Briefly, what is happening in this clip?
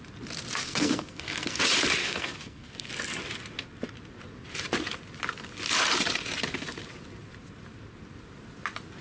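Paper and plastic record sleeves and loose paper debris crinkling and rustling as they are handled, in several separate bursts with a few light knocks in between.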